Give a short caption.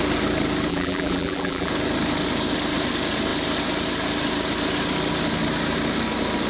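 Pressure washer engine running steadily under load, with the hiss of water jetting from a rotary surface cleaner being worked over a concrete sidewalk.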